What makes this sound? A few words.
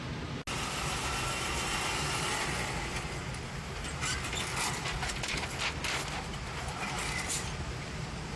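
gunshot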